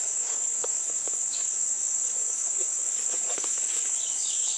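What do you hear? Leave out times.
Steady high-pitched drone of an insect chorus, with a few faint clicks and rustles of steel snare wire being handled and a few short chirps.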